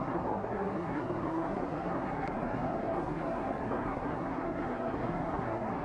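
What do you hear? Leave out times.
Steady cabin noise inside a Boeing 777-300ER airliner in flight: an even, unbroken rush of airflow and engine noise with no change in level.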